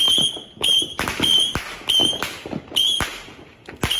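Fireworks banging in a quick irregular string, about two to three sharp bangs a second. Many of the bangs are followed by a short, steady high tone.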